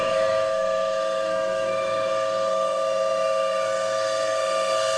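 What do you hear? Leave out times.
Federal Signal Thunderbolt 1000T outdoor warning siren sounding its steady alert tone at full pitch, very loud, with the level swelling and easing a little as the rotating horn sweeps around.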